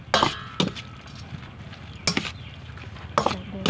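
Metal spoon clinking against a metal mixing bowl while tossing sliced beef salad: about five sharp clinks at uneven intervals, the first with a short ring.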